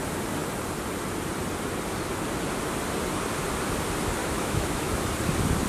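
Steady rushing noise with no distinct events, growing a little louder and more uneven near the end.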